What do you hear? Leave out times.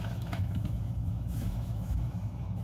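Rummaging in a cardboard box packed with beer cans and snacks: scattered rustles, clunks and knocks as a can is pulled out.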